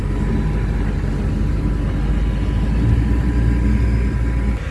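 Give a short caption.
Pickup truck driving slowly across a bumpy pasture: steady engine and body rumble with a thin steady whine.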